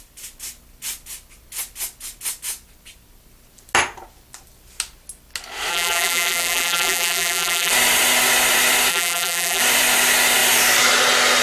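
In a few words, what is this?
hair dryer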